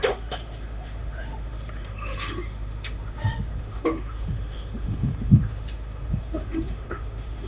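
Backhoe loader's diesel engine running as a low steady drone while the bucket digs soil, with scattered faint clicks and knocks.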